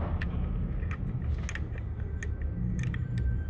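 Light metallic clicks and clinks from tools and parts being handled at an engine's timing-belt sprocket, scattered and irregular, with a brief ringing clink right at the start over a low steady rumble.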